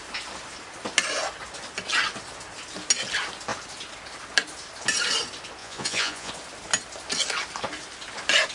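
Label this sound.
frying pan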